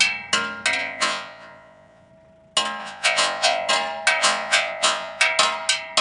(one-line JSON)
{"title": "Playa Ancha - Gas Seller Percussion", "date": "2015-12-01 12:00:00", "description": "Gas Seller are doing percussion at the back of the truck to announce he is passing by.\nRecorded by a MS Schoeps CCM41+CCM8", "latitude": "-33.03", "longitude": "-71.64", "altitude": "150", "timezone": "America/Santiago"}